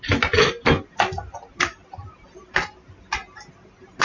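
Irregular sharp clicks and light knocks of small hard objects being handled while a Sherlock pipe bowl is loaded, about nine in all, close together in the first second and thinning out toward the end.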